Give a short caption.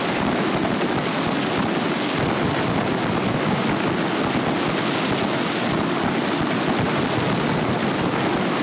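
Aerial firework shells bursting in rapid, overlapping succession, merging into a continuous din of bangs and crackling that does not let up.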